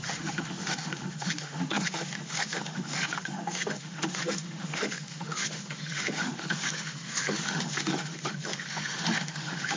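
Water lapping and splashing against the hull of a small outrigger canoe at sea, with many irregular small knocks and clicks over a steady low hum.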